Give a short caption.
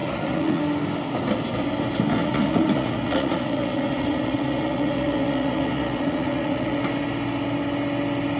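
Hyundai 140 excavator's diesel engine and hydraulics running steadily under load, with a constant hum, as it digs and swings.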